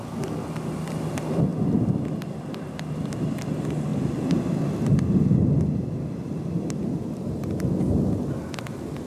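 Thunder rolling in a long, low rumble that swells and fades several times.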